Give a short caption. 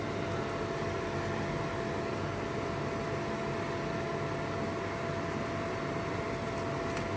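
A steady machine hum with one constant pitch, even in level throughout.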